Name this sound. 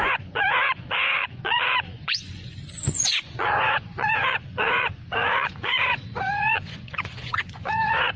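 animal calls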